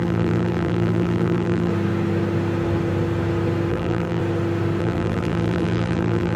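Microwave oven running with a steady hum while heating food, and a high beep near the end.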